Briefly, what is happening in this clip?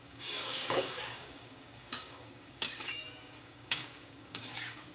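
A metal spatula scraping and clanking against a wok as pork and squash cubes are stirred, with a low frying sizzle underneath.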